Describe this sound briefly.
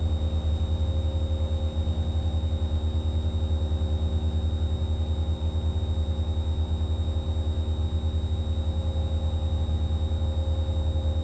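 Cessna 172 Skyhawk's piston engine droning steadily at climb power just after takeoff, heard inside the cockpit. A thin steady high tone sits over the engine drone.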